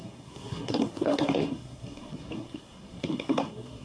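Small plastic hand-sanitizer bottles being handled, knocking and rattling against each other in a few short clusters. The loudest clatter is about one and a half seconds in.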